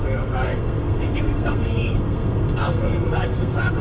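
Steady low drone of a semi-truck's engine and road noise heard inside the cab at highway speed, with a voice talking over it.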